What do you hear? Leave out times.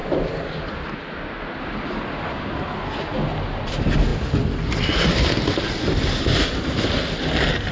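Muffled rustling and handling noise as a person climbs into a steel dumpster.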